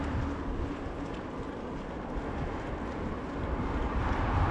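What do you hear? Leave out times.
Wind rumbling on the microphone of a mountain bike ridden along a road, with a steady hum and cars passing.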